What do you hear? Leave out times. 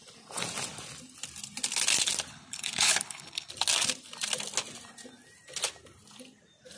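Dry brush being kicked and broken apart by hand: twigs and branches snap and crunch, and leaves rustle, in an irregular run of sharp cracks.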